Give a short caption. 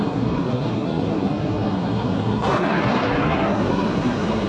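Ocean surf breaking and washing up the beach.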